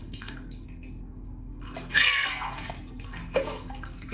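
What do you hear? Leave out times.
Kitten mewing in distress while being bathed.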